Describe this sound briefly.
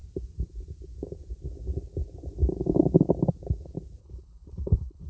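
Bowel sounds from a person's stomach heard through a stethoscope: irregular gurgles that swell and fade over a low, muffled rumble.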